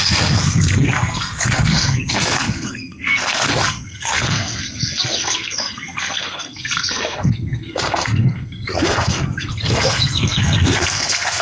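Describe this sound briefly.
Water splashing and trickling in quick, uneven splashes, with no steady rhythm.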